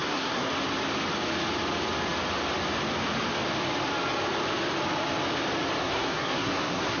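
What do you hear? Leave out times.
Steady din of running machinery in a ship's engine room, dense noise across the range with a few low steady hum tones mixed in.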